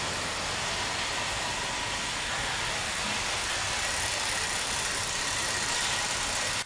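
Steady assembly-line factory noise: an even, hissing wash of machinery with faint steady whines. It cuts off abruptly about six and a half seconds in and returns quieter.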